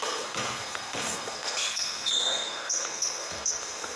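Basketball shoes squeaking sharply on a hardwood court during play, mixed with the thuds of a ball bouncing. The squeaks come in short high bursts, several of them close together about two seconds in and again near the end.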